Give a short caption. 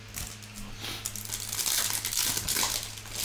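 Foil trading-card pack being torn open and crinkled by hand.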